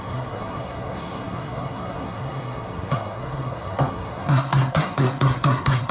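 A plastic bucket knocked rapidly against the rim of a stainless-steel calf milk taxi tank, about a dozen sharp knocks at roughly five a second starting about two thirds of the way in, shaking the last milk powder out of the bucket. Under it a steady hum.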